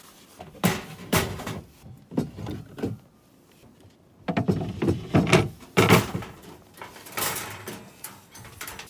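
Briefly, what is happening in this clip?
Knocks, scrapes and clatter of a camp kitchen being set up on a pickup's tailgate: the truck-bed drawer handled, a plywood board slid and set down on the drawer boxes, and a two-burner propane camp stove put down with its lid and wind flaps opened.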